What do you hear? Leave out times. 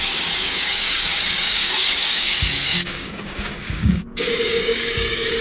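Aerosol cleaner sprayed from a can onto a diesel engine's oil filter housing.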